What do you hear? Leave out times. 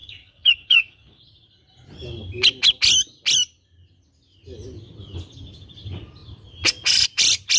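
Grey-cheeked bulbul (cucak jenggot) singing.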